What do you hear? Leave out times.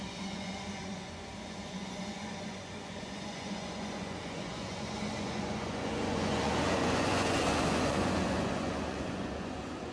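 Class 43 HST passing through.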